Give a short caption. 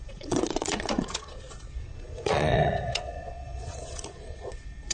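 Handling noise from a Fieldpiece clamp meter and its test leads being picked up and readied: scattered clicks, rustles and rattles.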